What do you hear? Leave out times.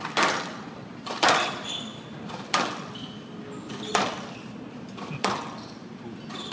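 Squash rally on a glass-walled court.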